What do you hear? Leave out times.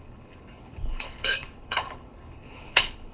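A wrench clinking against the metal AN fitting of a PTFE fuel hose being snugged down in a vise.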